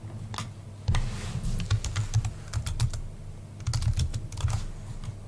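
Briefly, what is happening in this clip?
Typing on a computer keyboard: a couple of separate key clicks.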